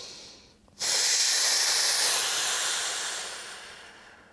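A woman's quiet breath in, then a long forceful exhale through pursed lips. The exhale starts suddenly about a second in as a loud hiss and fades away over about three seconds. It is the "balloon breath", blowing out against resistance to fire up the core muscles.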